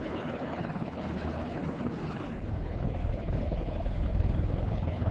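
Helicopter rotors and turbine engines running on the ground, a steady whooshing drone. The sound shifts about halfway through, taking on a heavier low rumble.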